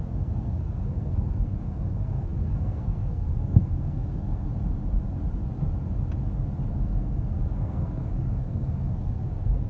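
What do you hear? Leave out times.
Steady low road rumble inside the cabin of a Tesla Model S 85D electric car on the move, with no engine note. The heater fan is running on high.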